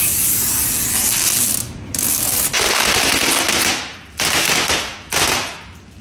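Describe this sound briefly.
Protective adhesive film and tape being peeled off a car's paintwork: a continuous crackling rip.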